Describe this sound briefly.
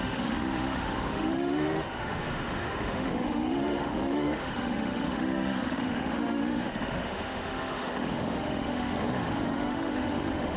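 KTM 300 EXC TBI two-stroke single-cylinder enduro engine being ridden, its revs rising and falling again and again as the throttle is worked.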